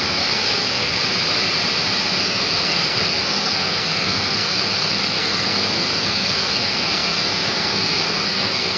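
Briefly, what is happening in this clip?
Running machinery of a vapour absorption chiller plant room: a steady, even roar and hiss with a faint low hum beneath it.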